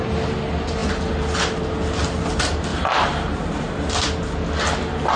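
A few short knocks and scuffs, the loudest about three seconds in and another near the end, over a steady faint hum.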